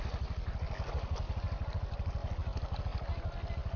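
Small motorcycle engine running at low speed with a fast, even putter, while water sloshes and splashes around the bike as it rides through shallow floodwater.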